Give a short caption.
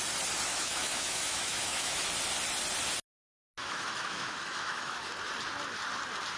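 Heavy rain and hail pelting a concrete yard and a tin roof, a dense steady hiss.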